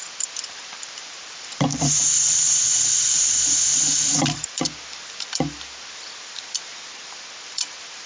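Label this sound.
heat gun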